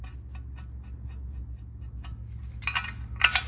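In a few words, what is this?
bolt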